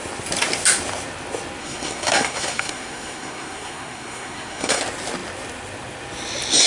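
A few short rustles and scratchy crackles of movement on a bedspread, spaced a couple of seconds apart, with the loudest near the end.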